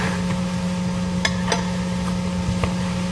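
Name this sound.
chalice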